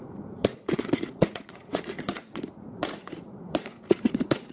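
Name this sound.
impacts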